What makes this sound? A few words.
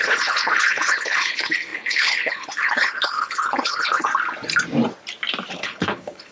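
liquid pouring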